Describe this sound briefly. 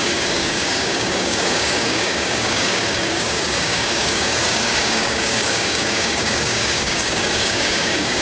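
Norfolk Southern freight train's tank cars and covered hoppers rolling past at speed: a loud, steady rumble of steel wheels on the rails.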